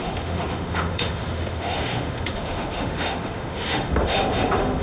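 Blacksmith's coal forge fire burning while an iron vise leg heats in the coals, not yet red: a steady rasping, rushing noise with a few faint ticks.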